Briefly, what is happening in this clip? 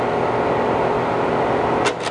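Slide projector running, its cooling fan giving a steady hum and hiss.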